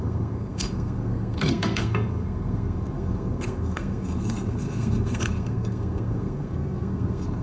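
Steel scissors snipping something small: a single click, then a quick cluster of sharp snips about a second in, followed by scattered light clicks and taps as a small plastic LED bulb housing is handled.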